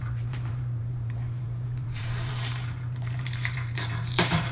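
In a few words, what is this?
plastic film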